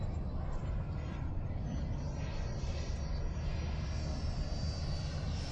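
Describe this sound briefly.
Electric ducted-fan whine of a Freewing F-22A Raptor 90mm RC jet, loudest early on as it takes off and climbs away. The whine slowly falls in pitch and level.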